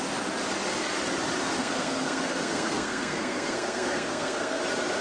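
Steady rushing wind effect from a dark-ride desert scene's show audio, with faint whistling tones held over it.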